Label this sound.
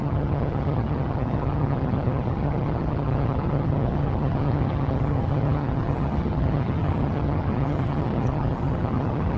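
outdoor rumble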